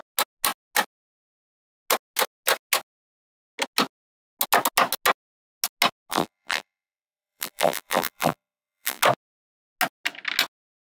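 Small neodymium magnetic balls clicking sharply as strips of them snap down onto other rows of magnet balls. The clicks come in quick clusters of a few, with silence between them, and a denser clatter of clicks near the end.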